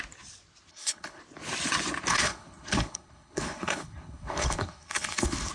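School supplies being taken out of a fabric tote bag and put down on a cloth-covered table: rustling and crinkling, with a few sharp clicks and knocks as things are set down, the loudest about two and a half and four seconds in.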